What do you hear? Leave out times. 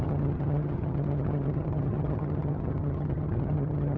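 Space Shuttle Atlantis's solid rocket boosters and main engines firing during ascent: a loud, steady, deep rocket noise.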